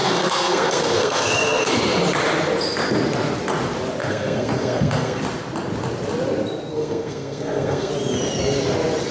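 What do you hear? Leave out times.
Table tennis ball clicking off bats and bouncing on the table in rallies, a string of short sharp pings, over a steady murmur of voices in the hall.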